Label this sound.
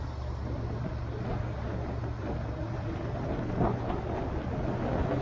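vehicle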